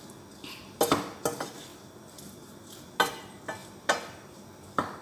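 Wooden spatula knocking against a stainless steel frying pan while stir-frying shrimp and vegetables: about five sharp clacks, roughly a second apart.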